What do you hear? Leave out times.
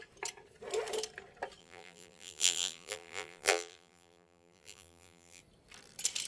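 Metal hardware clinking and rattling in irregular clusters of sharp clicks as it is handled: the carabiners and hooks of a cable installer's climbing and tool gear while he works at height.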